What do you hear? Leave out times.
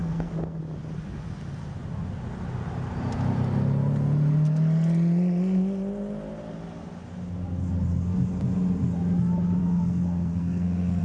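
Lamborghini Aventador's V12 running through an LNB exhaust.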